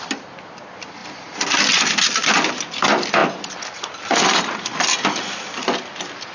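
Metal parts of a dismantled radio clattering and scraping as they are handled and pulled apart, with several loud clanks in the middle.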